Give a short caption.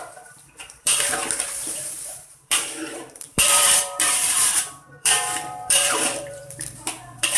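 Metal spoon stirring a thin coconut-milk curry in a metal wok, scraping and knocking against the pan in about ten quick strokes, many with a short metallic ring.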